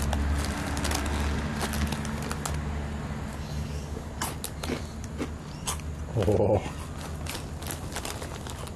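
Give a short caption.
Irregular light clicks and taps on a tile floor as a cat paws at a redclaw crayfish, whose legs and claws scrape against the tiles.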